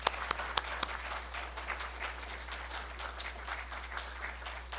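Audience applauding, a few loud separate claps in the first second filling in to steady applause.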